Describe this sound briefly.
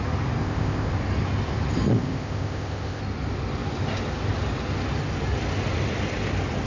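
Steady engine drone and road noise of a moving songthaew (pickup-truck baht bus), heard from its open rear with traffic following close behind.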